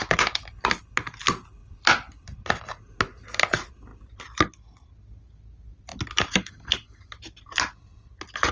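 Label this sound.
plastic tray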